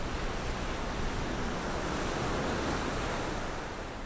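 Loud, steady rush of sea water, a wave-like wash, that starts to fade near the end.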